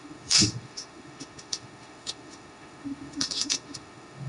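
Small clicks and taps from a laptop display cable's plug being handled and fitted to a replacement screen's socket. There is one sharp click about half a second in, scattered faint ticks, and a quick cluster of clicks a little past three seconds.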